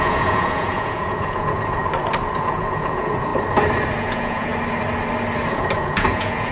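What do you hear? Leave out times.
Milling machine spindle running steadily while a twist drill bores into a metal part, drilling the tap hole for an M14 bolt.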